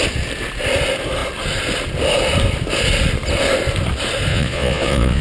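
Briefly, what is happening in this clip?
Mountain bike rolling along a dirt singletrack trail: tyres on dirt and the bike rattling over bumps.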